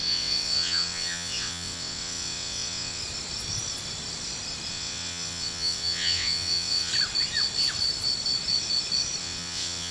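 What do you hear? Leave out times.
Insects chirping: several steady high-pitched tones.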